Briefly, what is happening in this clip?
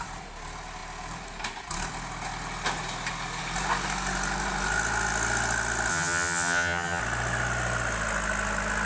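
JCB backhoe loader's diesel engine running under load as the front bucket scoops and lifts soil, its engine note rising and falling repeatedly with the work.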